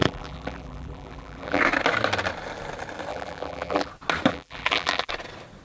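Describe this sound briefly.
Skateboard on concrete: quiet wheel noise broken by scattered knocks.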